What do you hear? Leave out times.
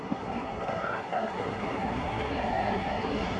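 Koleje Mazowieckie EN57AKM electric multiple unit accelerating along the platform.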